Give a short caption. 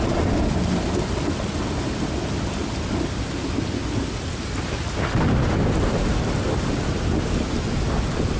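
Steady rain with thunder.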